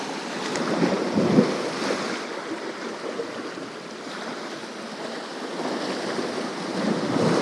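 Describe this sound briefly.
Sea surf washing against a rocky shore, swelling and easing with the waves, with wind on the microphone.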